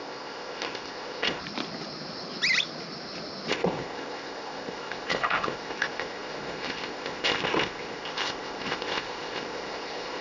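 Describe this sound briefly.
Firewood being split by hand: about nine sharp chopping blows at irregular intervals.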